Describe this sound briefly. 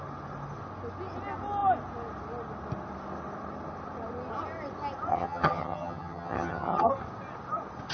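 Distant calls and shouts from players and spectators around a soccer field, over a steady low hum.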